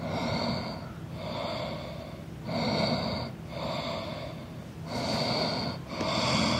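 A person breathing heavily close to the microphone: a steady in-and-out rhythm of about one breath sound a second, some three full breaths in all.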